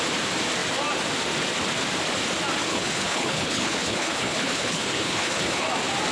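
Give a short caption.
Steady rushing of a waterfall.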